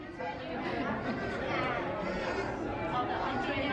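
Steady background chatter of many overlapping voices, diners talking in a busy restaurant dining room.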